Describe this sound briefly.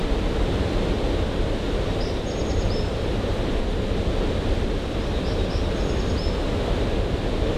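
Steady rushing water of a nearby waterfall, a loud, even roar.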